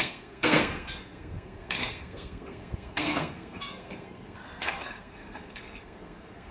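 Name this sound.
hammer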